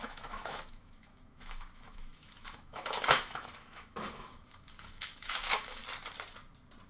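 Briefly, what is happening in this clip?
Packaging of a hockey-card blaster box being opened and its card packs torn open: irregular crinkling and tearing of wrapper and cardboard, in uneven bursts.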